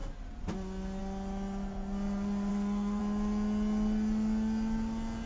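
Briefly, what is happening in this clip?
Race car engine heard from inside the cockpit at full throttle, its pitch climbing steadily through each gear.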